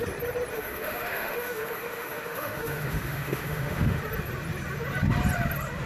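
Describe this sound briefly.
A 1/10-scale RC rock crawler's electric motor and gears whine steadily as the truck crawls up a concrete rock obstacle.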